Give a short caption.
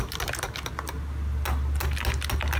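Wire whisk clicking and tapping against a glass bowl in quick, irregular strokes as it mashes lumps of firm cream cheese into a liquid cream mixture.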